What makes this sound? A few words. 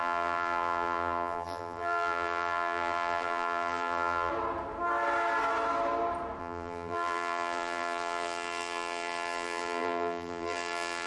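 train horn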